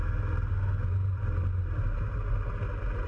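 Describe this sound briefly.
A vehicle engine running at low speed on a gravel road, with steady tyre and wind noise.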